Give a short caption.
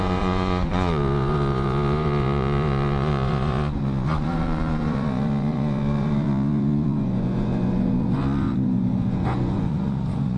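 Yamaha Jupiter Z underbone motorcycle's single-cylinder four-stroke engine running under way at speed.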